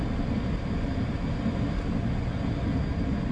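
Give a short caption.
Cockpit noise of a HondaJet during its landing rollout and turn-off: a steady low rumble of the wheels on the runway under the hum of its twin GE Honda HF120 turbofans.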